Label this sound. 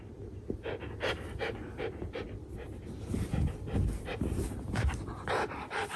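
dog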